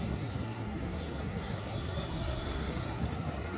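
WAG-7 electric freight locomotive approaching with its train, a steady running rumble of the locomotive and its wheels on the rails.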